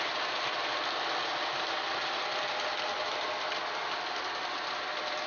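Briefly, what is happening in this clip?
O-gauge model trains running on three-rail track.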